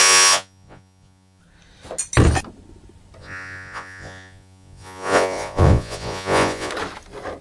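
Cordless drill-driver whirring steadily for just over a second as it backs out a screw of a monitor stand, then stopping. The plastic monitor is then handled, with two sharp thumps a few seconds apart and faint rustling between.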